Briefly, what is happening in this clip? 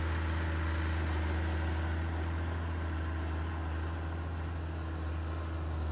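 Diesel engine of a small crawler bulldozer running steadily with a low, even hum while it pushes soil.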